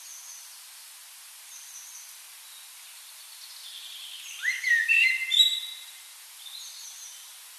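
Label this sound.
songbird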